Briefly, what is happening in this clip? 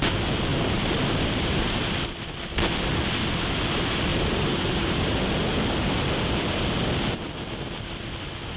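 Wind blasting the microphone on the bow of a fast-running aluminum bass boat, over the steady drone of its outboard motor, with a few sharp knocks.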